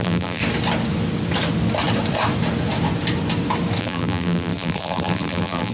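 Heavy-duty aluminium foil crinkling and scraping in short, scattered bursts as its edge is pressed and tucked into the slot of a tinfoil phonograph's mandrel with a flat tool.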